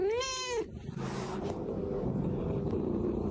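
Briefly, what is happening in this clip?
Domestic cat meowing.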